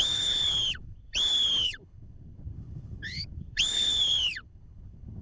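Sheepdog handler's whistle commands to a working border collie: three long high whistles, each holding its note and dropping at the end, with a short rising whistle between the second and the third.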